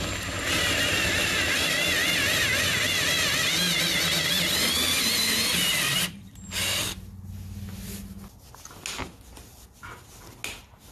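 Power drill running under load for about six and a half seconds, its pitch wavering as the bit bites, boring out a hole in a floor-mat clip. It then stops, followed by a few sharp clicks and knocks of handling.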